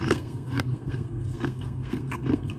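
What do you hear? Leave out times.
Mouthful of freezer frost being bitten and chewed close to the microphone.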